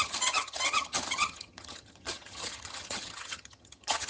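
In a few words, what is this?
squeaky toy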